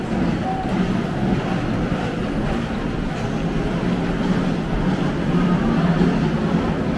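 Steady rumble of suitcase wheels rolling over a hard stone floor.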